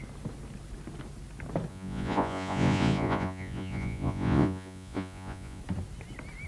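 Scuffing and light knocks of someone moving about a room, with a louder rustling scuffle about two and a half seconds in. A small bird chirps faintly several times in the background.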